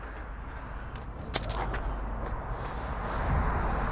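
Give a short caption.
Handling noise from a folding rule being readied and laid on asphalt: rustling and scraping with a few sharp clicks.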